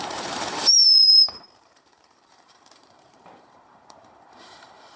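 Ground firework fountain hissing as it sprays sparks, then a loud, short, high whistle about a second in, falling slightly in pitch over half a second. A fainter hiss builds again near the end.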